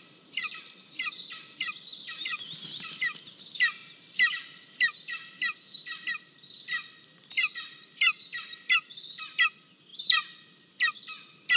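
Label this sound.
eagle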